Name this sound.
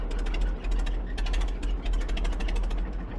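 diesel locomotive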